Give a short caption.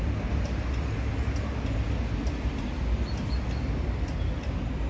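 Street traffic noise: a steady low rumble.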